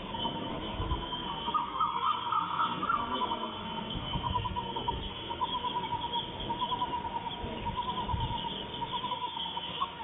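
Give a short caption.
Forest ambience of birds and insects calling: a steady pulsing trill, with four short bursts of rapid chattering calls.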